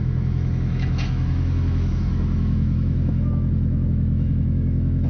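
Turbocharged Acura RSX's four-cylinder engine idling steadily, with a couple of light knocks about half a second in.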